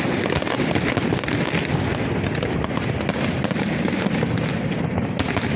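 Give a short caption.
Aerial fireworks display: a dense, unbroken barrage of bangs and crackling bursts following one another in quick succession.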